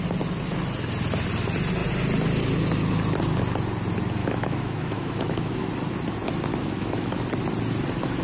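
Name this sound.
rain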